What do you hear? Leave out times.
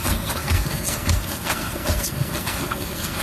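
Two people eating noodles.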